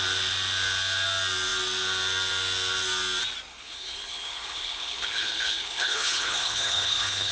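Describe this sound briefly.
Angle grinder with a cutoff wheel cutting into the crimped ferrule of a hydraulic hose fitting.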